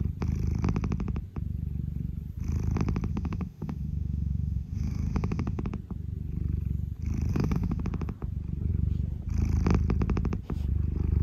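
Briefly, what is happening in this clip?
Domestic cat purring loudly and roughly, close up while being stroked on the head.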